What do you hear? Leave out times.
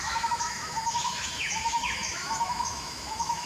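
Outdoor tree-canopy ambience: a steady high insect drone throughout.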